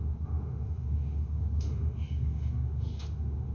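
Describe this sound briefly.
Steady low rumble, with a few faint clicks and knocks now and then.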